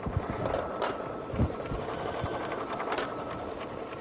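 Embroidery machine running steadily as it stitches a free-motion design. A few sharp clicks and soft knocks come from tools and a plastic quilting ruler being handled on the table, the clearest about a second in and again past three seconds.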